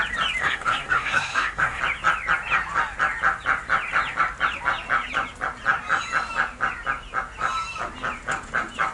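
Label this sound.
chicks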